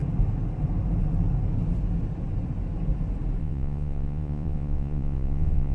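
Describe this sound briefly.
Car driving on a paved road, heard from inside the cabin: a steady low rumble of engine and tyre noise.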